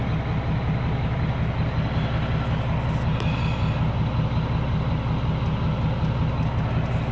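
A vehicle engine running steadily, a low, even rumble heard from inside the cab, with one faint click about three and a half seconds in.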